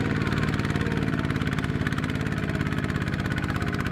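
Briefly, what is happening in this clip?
Single-cylinder diesel engines of Kubota two-wheel walking tractors running steadily under load as they pull trailers of rice sacks over a muddy harvested field.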